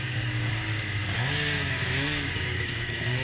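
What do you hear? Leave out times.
Polaris XLT Special snowmobile's two-stroke engine running at speed.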